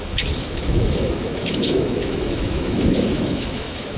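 Wind rumbling unevenly on the microphone, with a few short, high chirps scattered through it.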